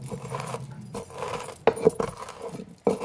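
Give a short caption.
Pestle pounding and grinding fennel seeds, red peppercorns and chili flakes in a mortar: irregular knocks with gritty crushing between them.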